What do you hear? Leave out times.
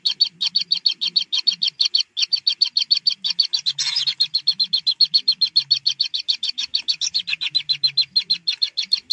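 Kingfisher nestlings begging.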